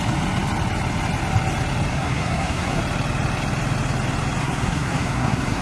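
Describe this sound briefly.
Engine of a truck-based road-rail vehicle running steadily.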